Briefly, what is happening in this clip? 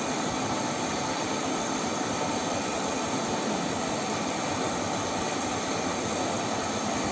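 Servo-controlled double-sided foam cutting machine running as its blade cuts through a block of polyurethane foam: a loud, steady, unchanging mechanical noise.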